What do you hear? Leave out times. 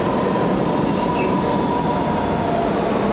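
Boston MBTA Red Line subway train pulling into an underground station: a loud, steady rumble of steel wheels on the rails, echoing under the concrete ceiling.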